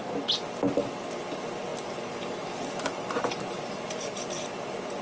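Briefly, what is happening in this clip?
Snow crab shells being cracked and picked apart by hand in a plastic seafood-boil bag: scattered crackles, snaps and squishes.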